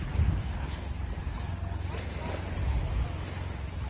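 Wind rushing over the microphone with a steady low rumble.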